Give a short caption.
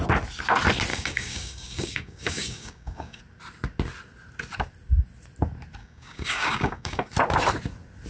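Pages of a hardcover picture book being turned and pressed flat by hand: paper rustling and sliding in a few bursts, with light ticks and taps.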